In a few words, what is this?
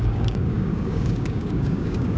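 car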